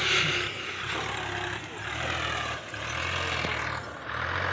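Tractor's diesel engine running under load as it works a loaded soil trolley through soft dumped earth, its low drone swelling and easing in waves about once a second.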